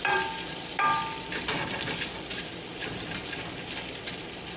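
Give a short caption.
Sliced beef sausage sizzling in a nonstick frying pan while a spatula scrapes and knocks against the pan, tossing the pieces.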